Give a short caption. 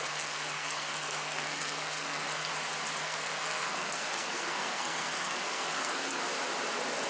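Heavy rain falling on wet asphalt pavement, a steady hiss of drops splashing on the puddled surface.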